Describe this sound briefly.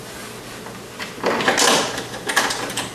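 Screws being hand-started with a screwdriver into a carbon fibre engine surround.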